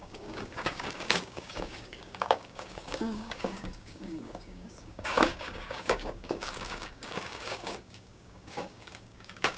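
Trading-card pack wrappers being torn open and crinkled by hand, an irregular run of crackling and rustling with a few louder crinkles.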